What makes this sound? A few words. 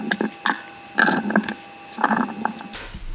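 screwdriver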